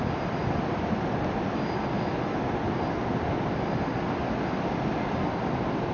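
Wind blowing across the camera microphone on an open deck: a steady, rough low rumble that flutters unevenly.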